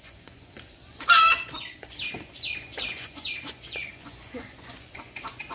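Chickens clucking: one loud hen call about a second in, then a string of short, falling clucks, two or three a second.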